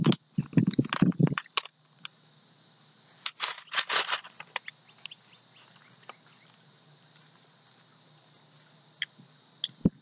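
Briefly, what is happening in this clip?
Pringles potato chips crunching as they are bitten and chewed, in about five short crackly bursts with quieter gaps between them and scattered single clicks.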